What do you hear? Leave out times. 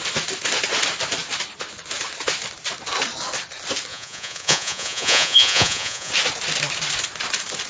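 Gift-wrapping paper rustling and crinkling as a present is unwrapped by hand.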